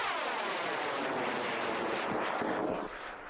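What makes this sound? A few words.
rocket motor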